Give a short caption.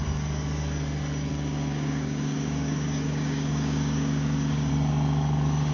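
Kubota BX23S compact tractor's three-cylinder diesel engine running steadily as the tractor drives.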